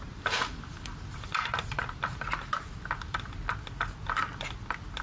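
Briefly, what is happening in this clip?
Screwdriver working the terminal screws of a changeover switch while wires are pushed into place: many irregular light clicks and small scrapes of metal on screw heads and plastic.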